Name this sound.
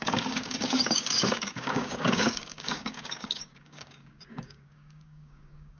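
bolts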